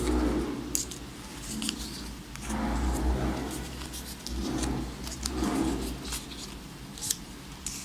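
Die-cut paper stickers and their clear plastic bag being handled: light crinkling and small sharp clicks. A soft low swell comes and goes every two to three seconds.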